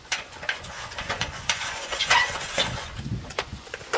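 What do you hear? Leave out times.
A hacksaw and short PVC pipe pieces being handled and set down on a wooden workbench top: irregular knocks, clicks and light clatter.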